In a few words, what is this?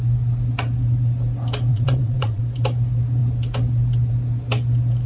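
turn signal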